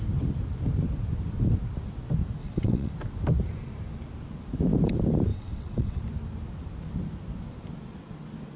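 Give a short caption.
Wind buffeting the camera microphone, a low rumble that rises and falls in gusts, with a few sharp light knocks.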